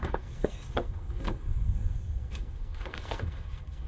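A hatchback's rear hatch being unlatched and lifted open: a series of short clicks and knocks over a steady low rumble.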